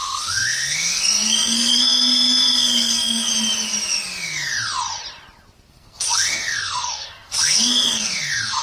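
Brushless motors on a multicopter frame, spun without propellers by the transmitter throttle after ESC calibration: a whine that climbs in pitch, holds, and winds back down over about six seconds, then three short rev-ups and run-downs.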